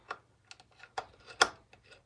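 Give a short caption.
Light, irregular clicks and ticks of a Phillips screwdriver turning out the screws that hold the circuit board inside a small plastic speaker case, with the tip catching in the screw heads and the hollow plastic housing being handled.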